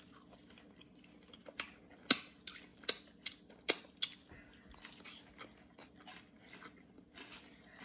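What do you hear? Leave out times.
A person chewing food close to the microphone.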